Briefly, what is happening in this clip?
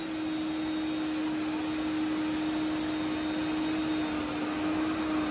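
Hydraulic pump running with a steady whine over a hiss, powering a Boeing 767's landing gear for a retraction and extension test.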